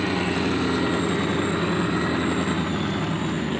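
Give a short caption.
RC model tug's electric drive motor and propeller running.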